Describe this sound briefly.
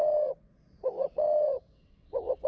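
Spotted dove cooing.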